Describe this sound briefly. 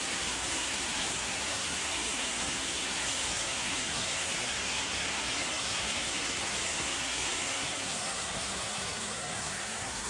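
Water pouring over a dam spillway and waterfall.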